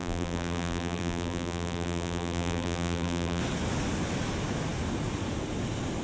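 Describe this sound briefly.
Ocean surf breaking and washing over rocks: a steady, loud rush of foaming water.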